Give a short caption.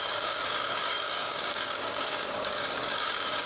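Narrow vertical belt sander running steadily, with the rasp of a carbon fiber landing gear leg being ground against the moving belt.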